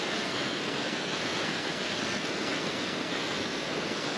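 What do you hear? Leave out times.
Rough sea surf breaking along the beach, a loud steady wash of noise with wind on the microphone.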